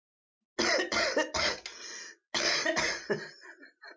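A woman coughing hard after exhaling a sub-ohm vape hit: three quick coughs about a second in, then a second bout of coughs that trails off. The sub-ohm vapour sets off coughing like this every time she uses it.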